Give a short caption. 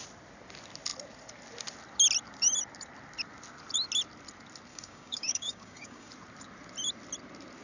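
Birds singing at dusk.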